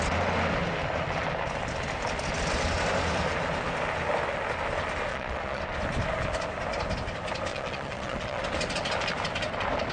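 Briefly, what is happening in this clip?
2008 Ford F-350 Super Duty truck driving slowly across gravel: engine running at low speed, with tyres crunching over the stones.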